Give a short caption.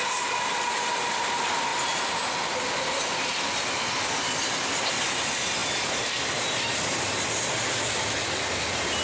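Norfolk Southern double-stack intermodal train rolling past, its container well cars making a steady wheel-on-rail rumble and rattle as the train slows.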